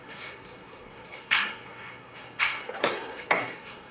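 Four short, sharp breaths through the nose from people holding a mouthful of sriracha hot sauce with their lips closed, the first about one and a half seconds in and three close together near the end; they come from the burn of the chilli sauce.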